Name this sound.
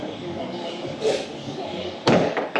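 hatchet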